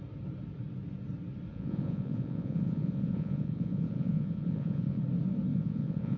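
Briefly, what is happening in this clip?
A Keio Line electric train running through a subway tunnel, heard from inside the car: a steady low rumble of wheels on rail and traction motors.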